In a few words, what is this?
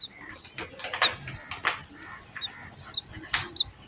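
quail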